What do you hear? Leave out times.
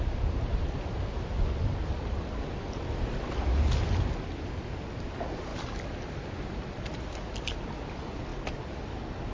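A shallow river rushing over rocks, giving a steady hiss of moving water.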